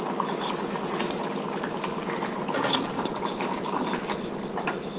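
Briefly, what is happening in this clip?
Bottle gourd curry simmering in a saucepan on a gas stove, a faint steady bubbling.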